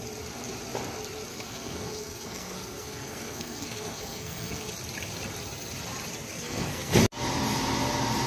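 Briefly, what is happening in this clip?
A courtyard fountain's water splashing steadily.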